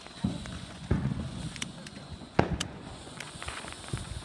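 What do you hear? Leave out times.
Ground fountain firework spraying sparks with a steady hiss, punctuated by about a dozen sharp, irregular pops and crackles.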